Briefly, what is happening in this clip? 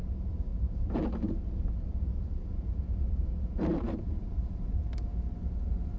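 Steady low rumble of a car's cabin and road noise on wet pavement.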